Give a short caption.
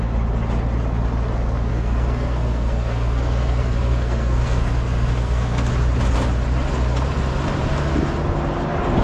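A vehicle engine running steadily under a rush of road and wind noise, its pitch drifting up and down a few times as the speed changes.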